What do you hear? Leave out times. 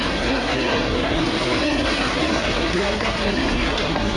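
Freight train cars rolling past at steady speed, a mix of tank cars and covered hoppers: a continuous, even rumble of steel wheels on the rails that does not let up.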